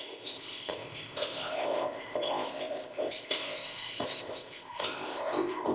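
A flat metal spatula stirring and scraping through bubbling curry gravy in an aluminium kadai, in repeated strokes with clinks of metal on metal.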